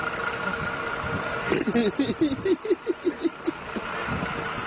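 Coach bus engine running steadily as the bus creeps through a tight turn. About two seconds in, a person's voice gives a quick run of short cries lasting about two seconds.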